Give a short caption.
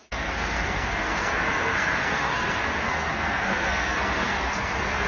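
Steady rumble and hiss of a CAF Urbos 100 tram in service, starting abruptly after a moment of silence.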